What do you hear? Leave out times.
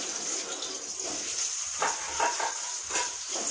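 Onions sizzling in hot oil in a kadai as a steady high hiss, with scattered scrapes and clinks of a spatula stirring them against the pan.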